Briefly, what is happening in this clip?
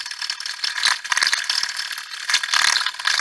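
Husqvarna Viking Designer Topaz 50 embroidery machine stitching lettering into nylon webbing: a light mechanical rattle of needle strokes with irregular louder clicks.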